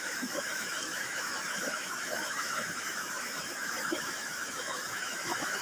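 Steady rush of a shallow, rocky river flowing, with small wet chewing and smacking sounds scattered through it from someone eating spicy chicken feet by hand.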